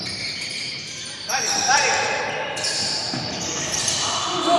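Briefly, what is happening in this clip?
Basketball bouncing on a hardwood gym floor during play, with players' voices, echoing in a large hall.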